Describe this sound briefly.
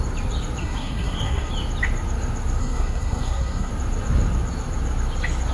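Yard ambience: scattered bird chirps.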